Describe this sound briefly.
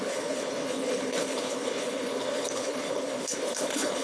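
Kitchen utensils at work: scattered clicks and clinks of plastic measuring cups and a spoon against a non-stick pot over a steady low hum.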